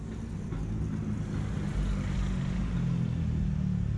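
A motor vehicle's engine running steadily with a low hum, and road noise swelling a little from about halfway through.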